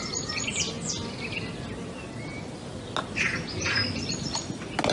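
Small birds chirping in short bursts of high calls, with a single sharp click about three seconds in.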